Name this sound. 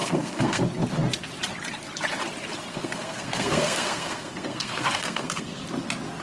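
water splashing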